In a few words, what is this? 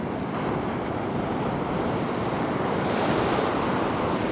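ocean waves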